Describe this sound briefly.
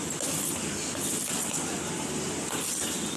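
A spoon stirring thick biscuit-cake batter in a metal bowl: wet stirring with irregular light clicks and knocks of the spoon against the bowl. The batter has just been mixed with Eno fruit salt and water.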